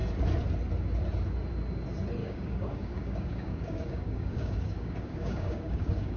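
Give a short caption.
Interior of a Solaris city bus under way.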